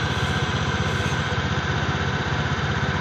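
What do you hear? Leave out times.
A small engine idling steadily.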